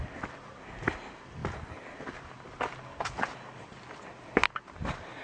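Footsteps on a dirt and rock trail, irregular steps with light scuffs and crunches, and one sharper snap about four seconds in.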